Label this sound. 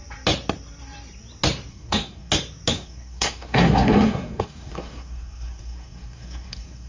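stone saw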